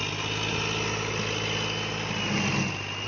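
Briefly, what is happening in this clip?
Powertrac tractor's diesel engine running steadily while bogged in deep mud.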